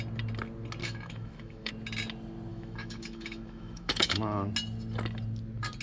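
Metal clinking, tapping and scraping as the cart's metal pull handle is worked into its mounting bracket, with a louder squeak falling in pitch about four seconds in. A faint steady low hum runs underneath.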